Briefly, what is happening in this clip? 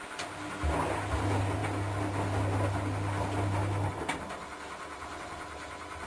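Westa-85 front-loading washing machine in its BIO wash.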